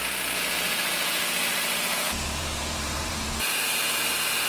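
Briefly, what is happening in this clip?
VAZ four-cylinder petrol engine running with diesel fuel in the crankcase in place of oil, heard from inside the cabin. Its sound changes abruptly in steps. The oil pressure warning light is flickering on at idle: low oil pressure from the thin diesel.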